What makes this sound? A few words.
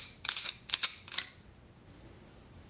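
metal parts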